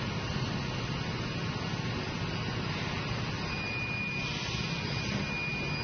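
Automatic vertical foam bandsaw with a scallop blade running in its automatic cutting cycle: a steady mechanical rush, joined about three and a half seconds in by a thin high whine.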